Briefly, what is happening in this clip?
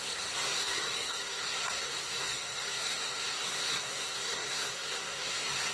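Steady running noise of a moving train heard from the front of the train.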